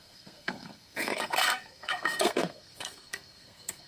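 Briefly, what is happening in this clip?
Aluminium cookware clattering: a pot and a frying pan knocked, scraped and set down on concrete in irregular bursts, over a faint steady trill of crickets.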